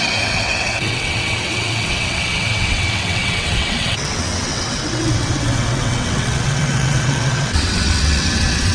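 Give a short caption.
Electric machine polisher running on a helmet's lacquered shell, test-polishing with cutting compound. Its tone shifts abruptly several times.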